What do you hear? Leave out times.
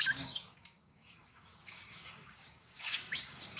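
Baby long-tailed macaque crying in high-pitched squeals that arch up and down in pitch.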